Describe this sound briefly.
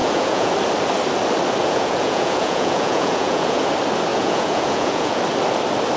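Fast river water rushing over rocks through white-water rapids, a steady, even rushing with no breaks.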